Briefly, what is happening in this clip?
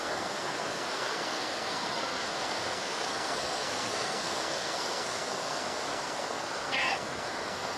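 Ocean surf breaking and washing up a sandy beach, a steady rushing noise.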